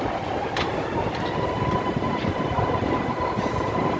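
MRT Blue Line metro train running on the elevated track: a steady rumble with a thin high whine that sets in about half a second in and holds, and a few sharp clicks.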